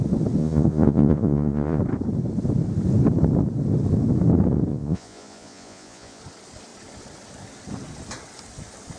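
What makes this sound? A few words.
wind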